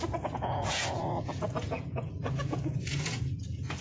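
Bantam and silkie-cross bantam chickens clucking in short, repeated calls, with a brief hiss-like rustle about a second in.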